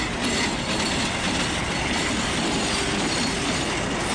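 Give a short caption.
SM31 diesel shunting locomotive running under power on the station tracks, its diesel engine and wheels on the rails giving a steady rumble.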